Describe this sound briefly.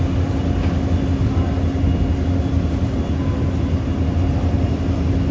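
Steady airport ramp drone: a constant mechanical hum with a few held tones from parked aircraft and ground equipment, with no single event standing out.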